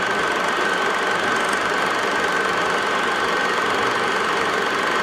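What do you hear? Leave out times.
8mm film projector running: a steady mechanical clatter from the film transport, with a constant high whine running through it.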